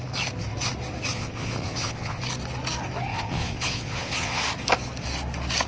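Blue construction paper being torn by hand, in a run of short, irregular rips several times a second.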